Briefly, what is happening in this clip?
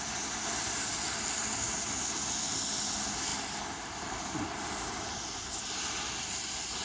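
Steady road noise of a car moving over rain-wet streets: a low engine hum with an even tyre hiss, slowly getting a little quieter.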